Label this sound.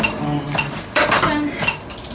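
CPR manikin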